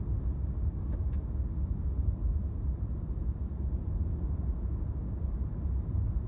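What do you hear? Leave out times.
Car travelling at expressway speed: a steady low rumble of tyre and road noise.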